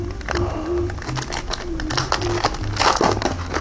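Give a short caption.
Foil Pokémon Crown Zenith booster pack wrapper crinkling as it is handled and opened.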